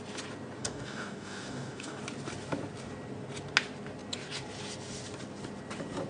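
Pages of a paper instruction booklet being turned by hand: quiet rustling and page flips, with a few sharp ticks of paper, the loudest just before four seconds in.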